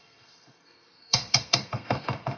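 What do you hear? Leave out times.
A spoon clinking and knocking against mixing bowls.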